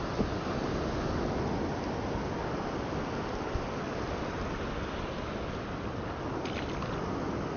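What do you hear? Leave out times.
Ocean surf washing up the beach in a steady rush, with wind on the microphone.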